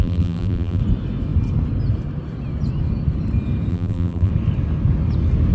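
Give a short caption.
Open-air ambience dominated by a steady low rumble that rises and falls, with a few faint high chirps over it.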